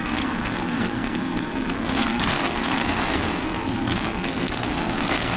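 Clear plastic packaging rustling and crinkling as a plush toy is handled and unwrapped, over a steady background hiss.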